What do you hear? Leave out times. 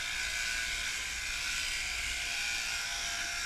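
Electric sheep-shearing handpiece whirring steadily as its comb and cutter work through a lamb's fleece.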